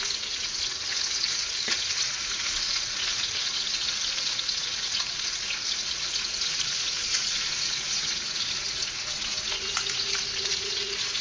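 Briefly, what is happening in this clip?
Pieces of spice-coated fish sizzling steadily in hot oil in a nonstick frying pan on a high gas flame, with continuous crackling. A few sharp clicks come from a knife against the pan as the pieces are turned.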